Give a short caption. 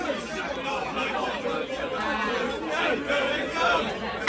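Crowd chatter: many people talking at once, overlapping voices with no single voice standing out, at a steady level.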